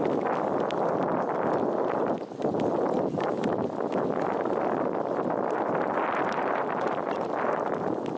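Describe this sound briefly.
Wind buffeting a handheld camera's microphone while riding a bicycle: a loud, uneven rush of noise with rattles and knocks from handling.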